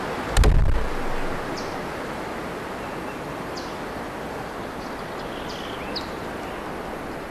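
Steady wind through forest trees, with faint short bird chirps now and then. About half a second in, a sudden loud low thump comes and rumbles away within about a second.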